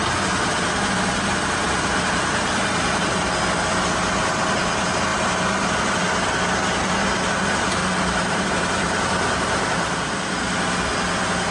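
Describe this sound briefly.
Steady drone of running machinery in a ship's engine room: a constant low hum under a broad hiss, with a couple of faint clicks.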